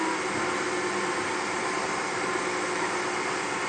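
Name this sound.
tire changer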